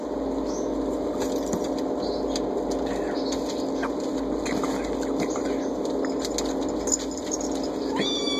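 A kitten meows once near the end, a single call of about a second that falls slightly in pitch. A steady low hum and a few small taps lie underneath.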